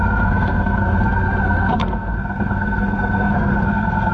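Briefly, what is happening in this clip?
Motorcycle engine running at a steady speed, heard close from the rider's own bike.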